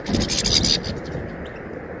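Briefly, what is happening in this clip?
European goldfinches feeding on a tray of sunflower and mixed seed: many small clicks and scratches from seeds being picked over and cracked.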